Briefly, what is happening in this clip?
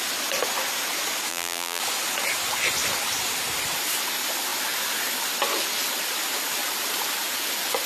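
Steady hiss of a flowing stream.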